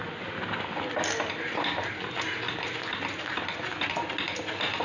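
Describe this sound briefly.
Silicone spatula stirring a thick custard halwa mixture in a stainless steel pan.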